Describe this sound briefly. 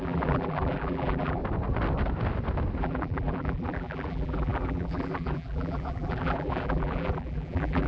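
Heavy wind buffeting a helmet-mounted camera's microphone on a fast mountain-bike descent, a steady low rumble with tyre noise and frequent short jolts from the rough dirt track.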